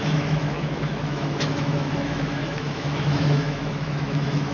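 A car engine running at low speed with a steady low hum, and a single short sharp click about one and a half seconds in.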